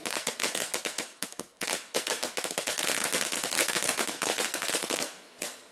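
Ground fountain firework spraying sparks with a rapid, irregular string of sharp crackling pops. The pops stop about five seconds in, then one last single pop.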